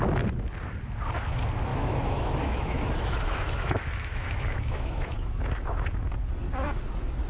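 Heavy wind noise from the airflow of flight buffeting the camera microphone under a speedflying wing, a steady low rumble that dips briefly just after the start.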